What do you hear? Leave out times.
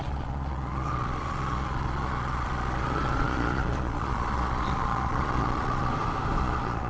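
Motorcycle engine running as the bike is ridden, its note rising and falling with the throttle over a steady low rumble.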